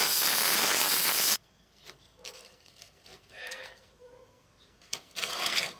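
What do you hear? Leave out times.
Compressed air from an air compressor hissing out in one loud, continuous blast.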